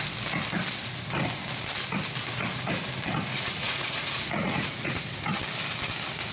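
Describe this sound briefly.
Ground fountain firework spraying sparks, with a steady hiss and dense, rapid, irregular crackling.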